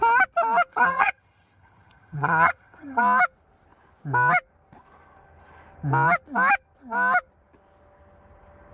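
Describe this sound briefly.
Acrylic Canada goose call blown close by, clucking and honking to a passing flock of white-fronted geese (specks). Each note breaks sharply in pitch; the notes come in groups of two or three.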